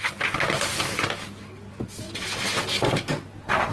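Sheets of printing paper rustling as they are leafed through and one is picked up, in a few short crackly bursts.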